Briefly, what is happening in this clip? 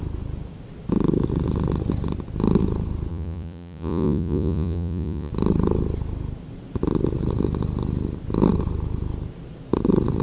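Domestic cat purring steadily.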